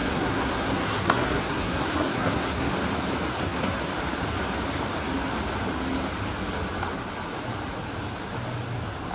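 Breaded chicken pieces deep-frying in a large steel pan of hot oil: a steady loud sizzle that eases slightly toward the end, with a sharp metal click about a second in and another near the end as a fork works the pieces.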